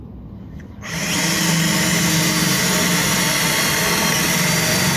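Cordless drill with an extension and a small bit, running steadily from about a second in as it bores a pilot hole through the steel fender and wheel-well flange.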